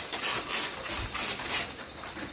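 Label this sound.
spray can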